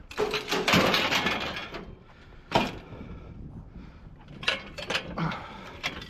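Heavy scrap metal being handled: a scraping, rattling clatter for about a second and a half, a single sharp clank about two and a half seconds in, then more metal knocks and clanks near the end.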